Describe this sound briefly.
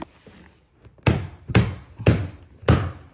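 Repeated sharp tool strikes from fastening a stair runner.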